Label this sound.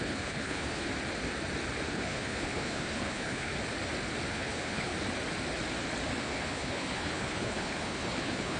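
stream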